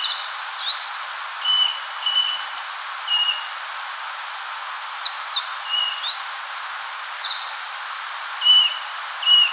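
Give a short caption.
Wild birds calling.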